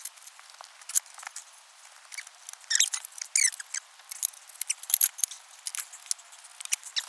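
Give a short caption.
Light metallic clicks, knocks and short squeaks of metal frame tubing and fittings being handled and fitted together, scattered irregularly.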